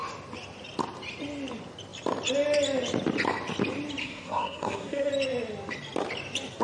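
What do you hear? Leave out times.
Tennis rally on a hard court.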